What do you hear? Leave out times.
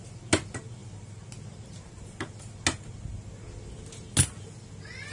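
Light clicks and knocks of hands handling and pressing on the plastic back chassis and reflector sheet of an LED TV, scattered irregularly.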